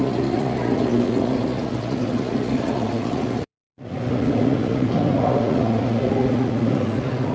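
Aquarium hall ambience: a steady low hum of tank equipment under an indistinct background murmur. The sound cuts out for a moment about three and a half seconds in, then resumes the same.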